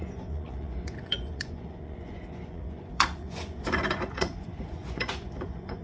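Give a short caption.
Hand-lever arbor press worked to press a copper coin ring through steel die tooling: clicks of the rack and lever and clinks of metal parts on the bench.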